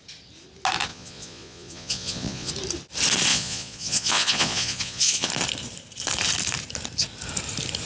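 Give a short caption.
Walnut shells cracking and crackling as they are broken apart by hand.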